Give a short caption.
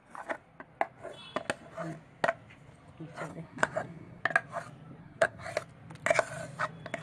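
Metal spoon scraping thick ground dal paste out of a steel mixer-grinder jar and knocking against the jar and bowl.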